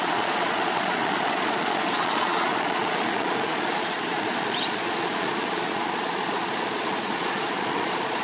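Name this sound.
ambient noise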